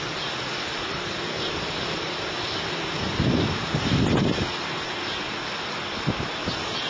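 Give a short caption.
Steady, even buzz of a swarm of insects around the trees, with a few brief louder rushes scattered through it.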